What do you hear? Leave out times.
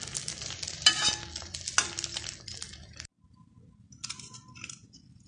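Egg dosa sizzling on a hot griddle (tawa), with a steel spoon scraping and clinking as it spreads the egg. The sizzling comes in loud stretches that cut off sharply.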